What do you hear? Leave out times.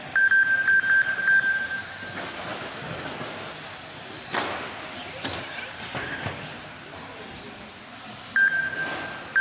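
Race lap-counting system giving runs of short, high, identical beeps as RC cars cross the timing line.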